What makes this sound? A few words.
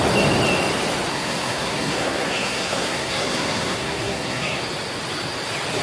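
ocean waves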